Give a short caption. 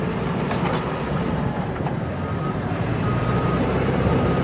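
Cat 432F backhoe loader running on its four-cylinder diesel engine as it works the ground.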